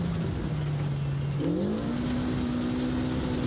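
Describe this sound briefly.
Polaris RZR side-by-side engine running under way on a dirt trail, heard from inside the cab: its pitch rises and falls again and again as the throttle opens and eases off.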